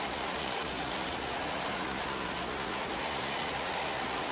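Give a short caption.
A band playing live at full volume: drums, cymbals and electric guitar, recorded close on an overloaded microphone so that everything merges into a dense, distorted, steady wash.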